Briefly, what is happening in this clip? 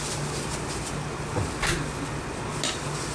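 A metal spoon clinking several times against a stainless steel tray of brown-sugar filling, the clinks sharp and spread out, over a steady low hum and background noise.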